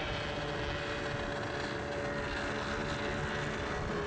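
Radio-controlled model airplane flying overhead, its motor and propeller giving a faint steady drone, with wind rumble on the microphone.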